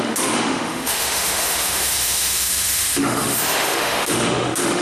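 Gas heating torch flame hissing steadily as it heats a spot on a welded stainless steel sheet to red heat, for flame straightening. The hiss jumps louder a few times.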